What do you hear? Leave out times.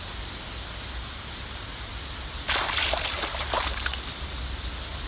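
Outdoor lakeside ambience: a steady high-pitched insect drone over a low rumble.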